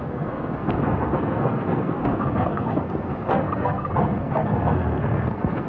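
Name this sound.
gunshot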